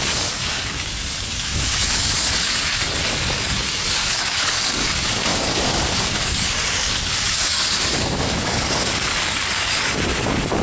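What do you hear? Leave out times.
Wind rushing over the microphone while riding fast down a groomed snow slope.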